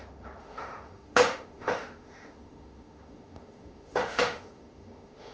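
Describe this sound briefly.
Hard plastic toys being handled: a toy dump truck's tipper bed is moved and set down, giving a few separate knocks and clatters.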